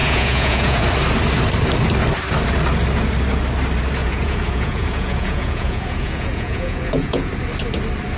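Heavy truck's diesel engine idling with a steady low rumble, with a few sharp clicks near the end.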